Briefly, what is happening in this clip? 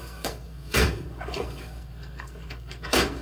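Sharp clicks from a Maytag dryer's control knobs being turned and pressed while a replacement timer is tested: about five distinct clicks at uneven intervals over a faint steady low hum.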